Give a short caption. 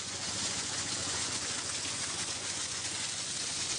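Water jetting from a tanker truck's hose and splashing steadily into a pool of water, over the low steady hum of the truck's engine. The sound shifts abruptly several times.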